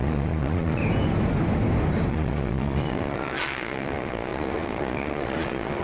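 Outdoor ambience: a steady low rumble that eases a little about three seconds in, with short high chirps repeating about twice a second and a brief rustle just before the rumble eases.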